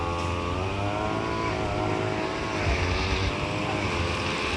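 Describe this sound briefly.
A motor engine running steadily, its pitch drifting slowly down and up a couple of times.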